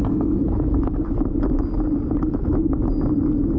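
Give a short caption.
Steady wind noise on the microphone of a moving bicycle, with tyre rumble from the pavement, picked up while riding. It is loud and even, a low rushing rumble.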